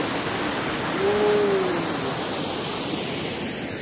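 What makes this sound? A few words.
engine, waterfall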